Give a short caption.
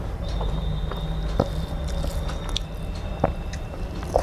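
Close-miked chewing and mouth sounds of a person eating rice and curry by hand, with scattered sharp clicks, over a steady low hum.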